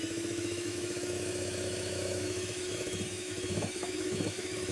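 Electric hand mixer running steadily on a low speed, its beaters whisking stiff egg whites as egg yolks are beaten in. A few light clicks come in the second half.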